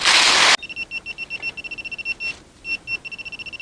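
Handheld metal-detecting pinpointer probe beeping fast and steadily, about five or six short high beeps a second with a short break midway, signalling metal right at its tip in the soil. Before the beeping, about a second of loud rustling as a gloved hand works through dry leaves.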